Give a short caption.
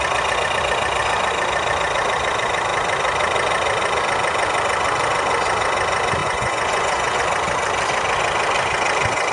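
Radio-controlled model lifeboat's motor running steadily at cruising speed, an even drone with a high whine. Wind rumble on the microphone sits underneath.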